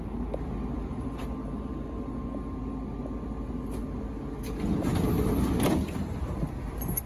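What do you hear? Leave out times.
ZIU-682 trolleybus in motion.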